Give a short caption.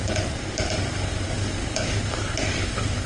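Scattered clicks of a computer mouse, several in quick pairs, over a faint steady low hum.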